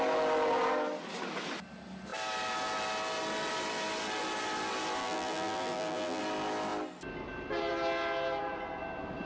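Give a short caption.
A run of different train air horns, one after another: each sounds a chord of several notes, and each clip cuts off abruptly into the next.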